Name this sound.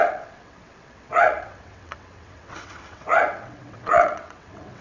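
dog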